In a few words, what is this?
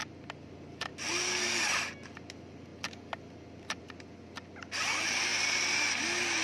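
RC excavator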